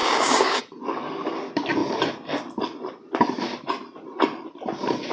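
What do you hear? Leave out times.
Close-miked eating sounds.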